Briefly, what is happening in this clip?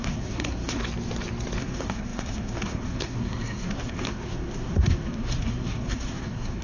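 Trading cards being handled and flipped through by hand, with faint scattered clicks and slides of card on card over a steady low hum.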